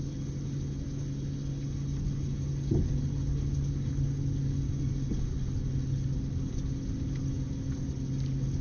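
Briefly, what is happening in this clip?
Minn Kota Terrova electric trolling motor running at a steady speed: an even low hum.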